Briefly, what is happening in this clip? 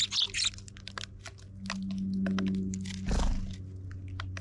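Eurasian tree sparrows pecking and cracking seeds in plastic feeding trays: a run of sharp, irregular clicks and crunches, with a few denser flurries of crackling. A low steady hum runs underneath.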